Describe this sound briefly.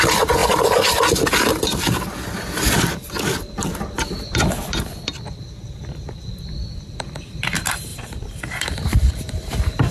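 Utensils knocking and clinking against a stainless steel pot.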